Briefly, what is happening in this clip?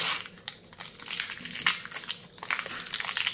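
Foil wrapper of a Magic: The Gathering collector booster pack crinkling and tearing as it is opened by hand, in irregular crackles.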